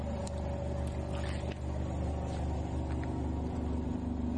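Car engine running steadily at low revs as the tyre rolls slowly over a plastic margarine tub, with a few small cracks and crackles as the tub gives way.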